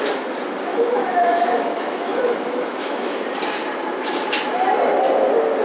Soundscapes > Urban
250811 05h18 Albi 60ish Rue Rinaldi - Babycrying street ambience
Subject : Date YMD : 2025 August 11 Early morning : Location : Albi 81000 Tarn Occitanie France. NT5 with a omni capsule (NT5-o). Weather : 24°c ish 60% humidity clear sky, little to no wind (said 10km/h, most locations I was was shielded) Processing : Trimmed and normalised in Audacity.